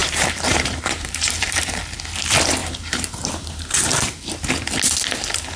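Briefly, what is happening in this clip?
Slime being kneaded and stretched by hand with soap-rose petals softening into it: a dense, irregular run of wet crackles and clicks as the slime folds and pulls apart.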